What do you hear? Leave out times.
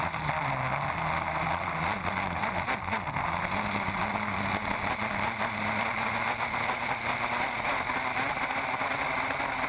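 Race boat's engine running hard at speed, its note wavering slightly, under a steady rush of spray and wind over an onboard camera at the stern.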